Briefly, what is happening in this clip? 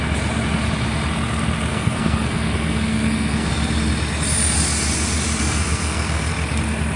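Asphalt distributor truck running steadily at a constant pitch while tar is sprayed from its hand lance.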